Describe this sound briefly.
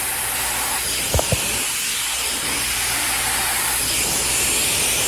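Handheld hair dryer blowing steadily, a loud even rush of hot air through hair on a round brush.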